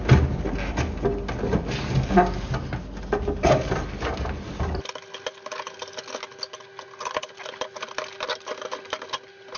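Metal valve-radio chassis being slid out of its cabinet by hand: an irregular run of knocks, clicks and scrapes as it moves and is handled. A faint steady hum appears about halfway through.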